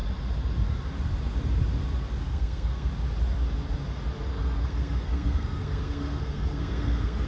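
Diesel freight locomotives approaching slowly, their engines running with a steady low rumble and a faint hum.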